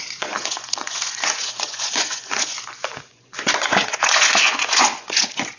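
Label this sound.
plastic wrap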